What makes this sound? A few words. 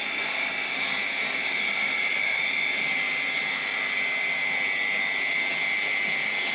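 vacuum cleaner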